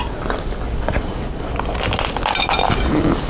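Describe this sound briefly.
Crunchy bite into fried chicken.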